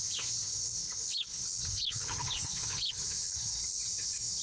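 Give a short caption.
A steady, high insect chorus with many short, sharp, falling bird chirps over it, coming in scattered bursts throughout.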